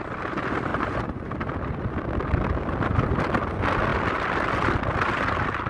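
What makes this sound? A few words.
wind noise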